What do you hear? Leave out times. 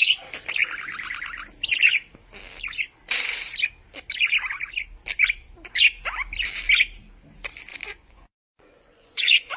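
Budgerigars chattering.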